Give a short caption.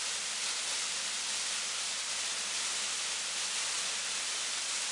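Waterfall rushing steadily, an even hissing wash of falling water.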